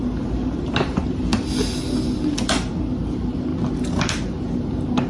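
A few light clicks and taps with a brief rustle about two seconds in, as a cardboard coffee box is handled, over a faint steady hum.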